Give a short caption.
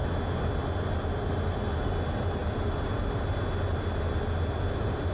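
Jet fighter in flight, heard from inside the cockpit: a steady deep engine drone under an even rush of air, with a thin, steady high whine.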